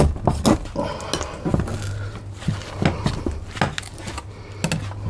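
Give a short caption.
Knife working through a young lamb's carcass on a cutting board, jointing a leg. There are scattered sharp clicks and knocks of the blade and the meat being moved.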